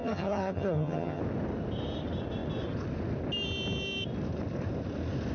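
Steady wind and road noise from a motorcycle riding at speed. A faint, stuttering high-pitched horn beep comes about one and a half seconds in, and a louder, short, high-pitched horn blast follows about three seconds in.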